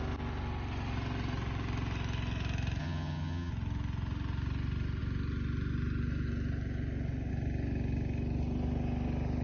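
A small engine running steadily at one constant speed, starting abruptly just after a cut and cutting off abruptly near the end.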